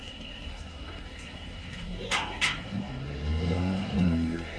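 A large coach's diesel engine revving, its pitch rising from about one and a half seconds in and loudest around three and a half to four and a half seconds in, as the bus moves off. Two sharp clicks sound about two and a half seconds in, and crowd voices are heard around it.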